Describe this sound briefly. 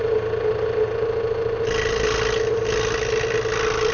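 Scroll saw running with a steady motor hum.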